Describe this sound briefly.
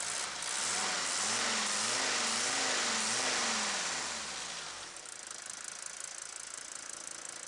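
Mercedes 190 2.5 diesel's five-cylinder engine, heard close in the open engine bay.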